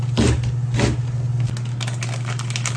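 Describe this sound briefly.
Kitchen cooking sounds over a steady low electric hum from an induction cooktop.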